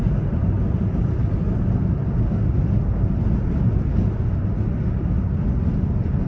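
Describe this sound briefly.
Steady low rumble of a car on the move, with road and engine noise heard from inside the cabin.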